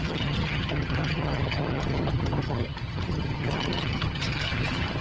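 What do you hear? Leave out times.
Mountain bike descending a rocky downhill trail: wind buffeting the camera microphone, tyres crunching over dirt and rock, and the bike rattling with many sharp knocks over the bumps.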